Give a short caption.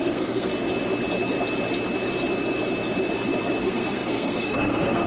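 Water pouring and splashing steadily into an aquarium from the central sump's return lines.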